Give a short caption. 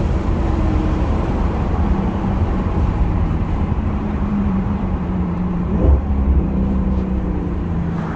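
Stage 3 tuned Audi S6 heard from inside the cabin while driving, its engine note rising and falling with speed over a steady low rumble.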